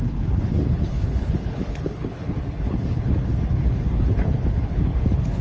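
Steady low rumble of a car driving, heard from inside the cabin, with a couple of faint ticks.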